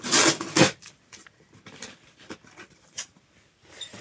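Packing tape ripped off a cardboard parcel box in a loud rasp lasting under a second, followed by faint scattered rustles and clicks of the cardboard being handled.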